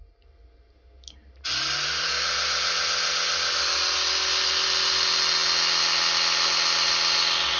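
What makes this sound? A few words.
electric toothbrush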